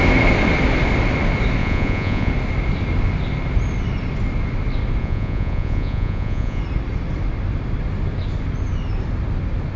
MRT train
Binaural recordings
Sony PCM D100+ Soundman OKM II
Taipei City, Taiwan